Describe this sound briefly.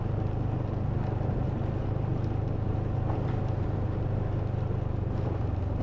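Snowmobile engine running at a steady speed.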